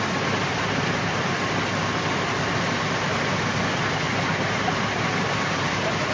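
Borewell drilling rig running: a loud, steady mechanical noise that holds even throughout.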